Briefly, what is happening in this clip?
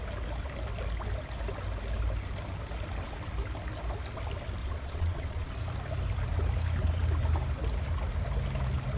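A small rocky creek trickling faintly and steadily.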